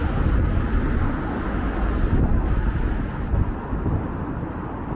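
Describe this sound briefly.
City street traffic noise.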